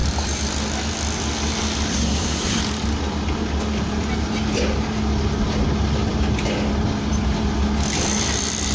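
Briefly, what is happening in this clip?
Diesel engines of a Caterpillar tracked excavator and a small crawler bulldozer running steadily under load while moving soil, with a low hum and a held tone. A few sharp knocks come through.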